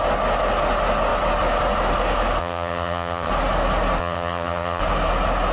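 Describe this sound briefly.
Two coupled SNCF BB 75000 diesel freight locomotives running slowly past and pulling away, a steady diesel engine drone that gradually fades.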